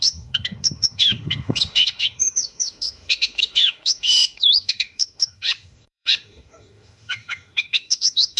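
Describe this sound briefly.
Long-tailed shrike (pentet) singing a fast, varied run of short chirps and chatters.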